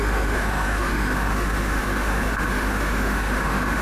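Steady electrical mains hum with hiss, at an even level, with a single short click about two and a half seconds in.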